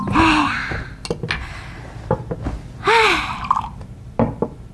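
Two short wordless vocal sounds: a breathy sigh-like sound about half a second in, and a rising-then-falling exclamation about three seconds in. A few soft knocks fall between them.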